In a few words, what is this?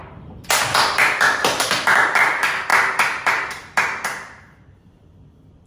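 clapping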